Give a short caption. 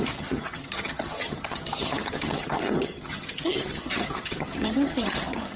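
French bulldogs pawing, scratching and nosing at a cardboard box on a wooden floor: irregular scrapes and knocks of claws on cardboard and nails on the floor, a few louder thumps among them.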